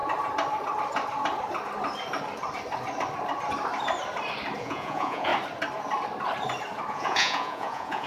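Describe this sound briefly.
Fabric inspection machine running, feeding cloth over its rollers under a measuring wheel, with scattered small clicks and squeaks.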